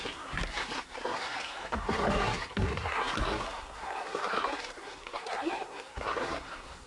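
Pond water sloshing and splashing in irregular surges as a person wades in waders and lowers a wooden door flat onto the surface.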